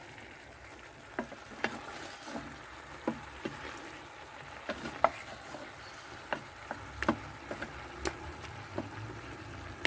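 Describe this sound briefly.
Chicken pieces frying in a pan over a wood fire: a steady sizzle broken by scattered sharp clicks and pops.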